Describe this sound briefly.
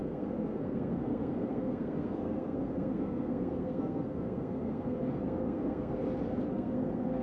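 Diesel freight locomotives working a train across a high steel railway viaduct: a steady distant engine drone with a held hum, slowly growing louder as the train comes on.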